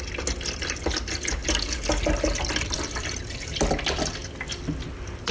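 Water poured from a plastic water bottle into a Keurig coffee maker's plastic water reservoir, splashing and glugging unevenly, with a sharp click near the end.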